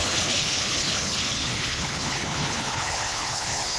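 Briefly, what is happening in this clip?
Model train running on its track.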